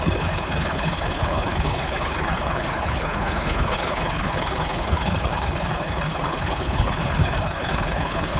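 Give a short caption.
Homemade miniature tractor running steadily as it drives, an engine-like sound with a fast, irregular low pulsing that keeps an even level throughout.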